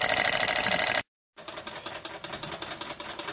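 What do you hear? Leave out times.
Small alcohol-fired model Stirling engine running, its piston and flywheel linkage clattering in a rapid, even rhythm.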